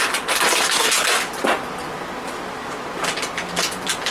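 Packaging of a Ghostbusters blind-box toy being torn open and handled: a run of crinkling, crackling rips in the first second and a half, then quieter rustling with a few faint clicks.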